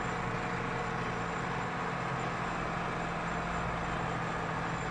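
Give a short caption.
Ursus 902 tractor's diesel engine running, heard from inside the cab while the tractor hauls two trailers on the road.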